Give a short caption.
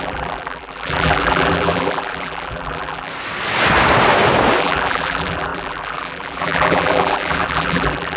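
Small waves breaking on a sandy beach and their foam washing up the sand.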